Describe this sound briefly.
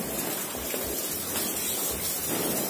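Handheld sparklers burning with a steady fizzing crackle of sparks.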